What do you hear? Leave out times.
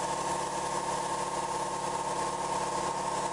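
An air compressor runs with a steady hum while an air-fed spray gun hisses, spraying primer. The sound holds even throughout, with no change in pitch or level.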